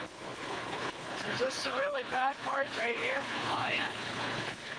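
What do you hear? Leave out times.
A vehicle engine running steadily.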